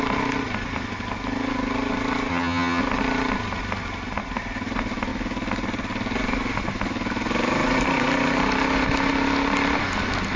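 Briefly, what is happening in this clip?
Suzuki DR-Z400E's single-cylinder four-stroke engine running on a dirt ride.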